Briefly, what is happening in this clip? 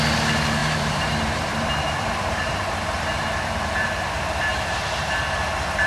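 CSX diesel locomotive moving slowly past over continuous low rumbling of wheels on rails.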